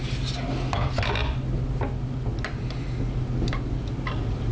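Cuisinart Complete Chef cooking food processor running with a steady low hum as it heats and stirs a cheese dip, with a handful of light, scattered clinks.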